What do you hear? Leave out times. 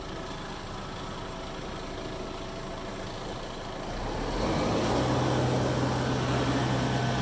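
Kubota M6-141 tractor's four-cylinder turbo diesel idling steadily.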